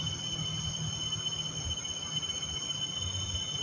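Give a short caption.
Chorus of night insects: several steady, high-pitched trills at different pitches sounding together.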